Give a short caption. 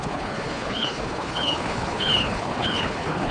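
Birds calling over a steady background hiss.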